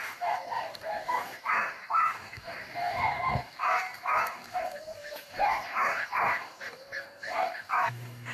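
Chickens calling in many short, quick bursts, one after another. A steady low hum comes in near the end.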